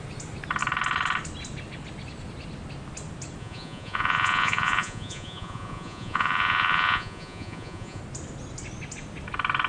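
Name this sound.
animal call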